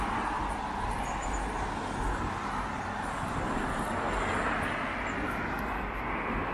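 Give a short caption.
Vehicle noise.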